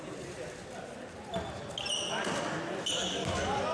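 Basketball bounces and sneaker squeaks on a hardwood gym floor during a free throw, with voices in a large hall. Two short high squeaks come about two and three seconds in, each followed by a sharp thud of the ball. Shouting grows louder near the end.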